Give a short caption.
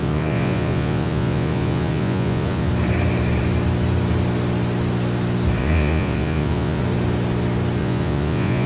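Aquarium air pumps and equipment running: a steady electric hum with a hiss of air and water.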